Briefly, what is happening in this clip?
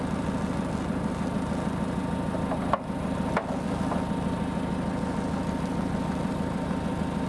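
Forklift engine running steadily at idle, a constant hum.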